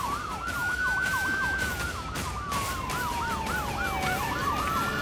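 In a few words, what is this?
siren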